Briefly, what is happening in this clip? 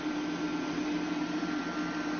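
Portable induction cooktop running under a pan of chicken breasts: a steady electric hum with the even whirr and hiss of its cooling fan.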